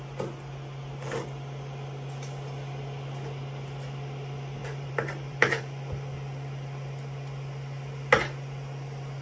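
Sprat being cleaned by hand: a handful of sharp knocks and clicks from the knife and fish on a wooden cutting board and steel tray, the loudest about five and eight seconds in. A steady low hum runs underneath.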